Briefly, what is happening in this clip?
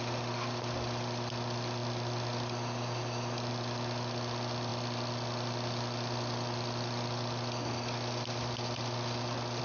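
Steady low electrical mains hum.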